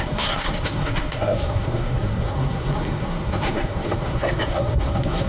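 Screwdriver working a screw in a carburetor body: scattered light metal clicks and scrapes, over a low steady hum.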